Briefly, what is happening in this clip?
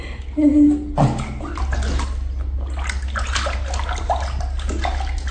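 Bath water splashing and sloshing irregularly as a baby monkey moves about in a small tub.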